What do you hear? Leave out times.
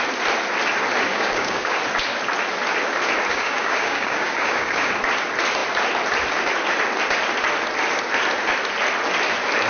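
Audience applauding: long, dense, steady clapping from a room full of people.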